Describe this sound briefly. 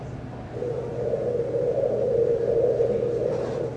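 Doppler ultrasound recording of the bruit over the eye of a patient with a very large carotid-cavernous fistula.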